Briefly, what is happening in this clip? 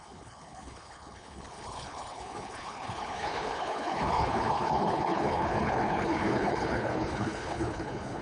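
An NJ Transit commuter train of Comet V coaches passing through a station, wheels running over the rails.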